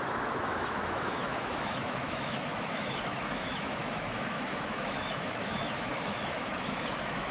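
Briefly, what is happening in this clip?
Steady rush of a river flowing over rocks.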